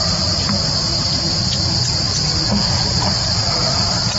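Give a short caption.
Steady, high-pitched chorus of insects, a continuous drone with no break, with a few faint clicks scattered through it.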